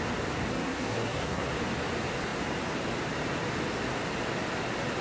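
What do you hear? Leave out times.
A Tokyu Toyoko Line commuter train running along the station platform: a steady, even noise of wheels on rails.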